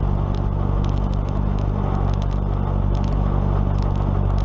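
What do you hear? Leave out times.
Case tractor engine running steadily.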